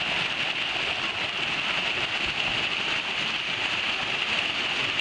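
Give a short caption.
Creek water rushing steadily down a natural rock water slide, a constant loud hiss of cascading white water.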